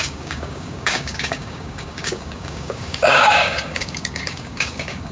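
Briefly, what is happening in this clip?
Rummaging through a jacket for a stack of cards.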